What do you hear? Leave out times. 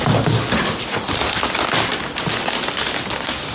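Gift-wrapping paper rustling and crinkling as a wrapped present is handled and unwrapped, with irregular sharp crackles throughout.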